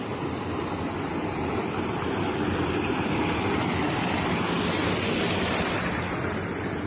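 Water rushing and splashing down a small cascade in a narrow brick-lined garden channel. It grows louder toward the middle and eases off near the end.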